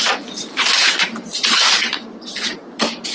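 Glossy magazine pages being turned and handled: paper rustling in a few separate swishes, the loudest about one and a half seconds in.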